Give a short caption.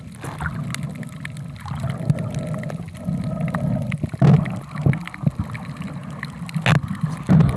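Water sound recorded underwater: a low, uneven, muffled rumble of moving water.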